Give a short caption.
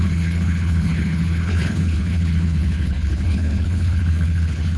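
Royal Enfield Continental GT 650's 648 cc parallel-twin engine running through freshly fitted aftermarket Red Rooster silencers, idling with a deep, steady exhaust note and repeated throttle blips.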